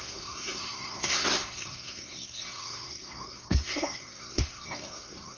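A hand hoe chopping into dry, stubbly soil: three dull thuds about a second apart in the second half, with a brief louder rush of noise about one and a half seconds in.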